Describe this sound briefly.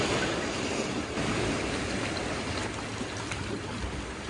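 Small sea waves washing in over low rocks and a pebble shore.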